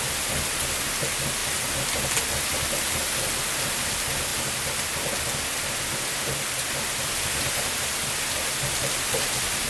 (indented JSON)
{
  "title": "koeln, beginning thunderstorm - koeln, descending thunderstorm, very hard rain",
  "description": "recorded june 22nd, 2008, around 10 p. m.\nproject: \"hasenbrot - a private sound diary\"",
  "latitude": "50.97",
  "longitude": "6.94",
  "altitude": "50",
  "timezone": "GMT+1"
}